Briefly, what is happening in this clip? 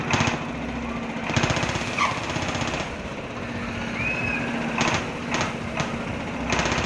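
Stationary diesel engine driving a pirate-ship swing ride, running with a loud open exhaust.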